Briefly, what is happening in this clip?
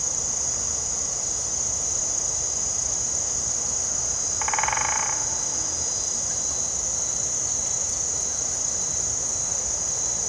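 A steady, high-pitched chorus of crickets trilling without a break.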